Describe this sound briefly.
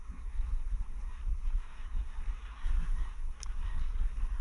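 Wind buffeting the microphone of a helmet-mounted camera on a fast mountain-bike descent. Under it is the rush of knobby tyres over loose, dry dirt, rising and falling with the trail.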